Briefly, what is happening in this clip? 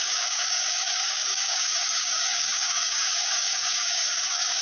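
Spiced onion-tomato paste with ginger-garlic paste and turmeric frying in hot oil and ghee in an aluminium kadai on a low gas flame: a steady sizzle.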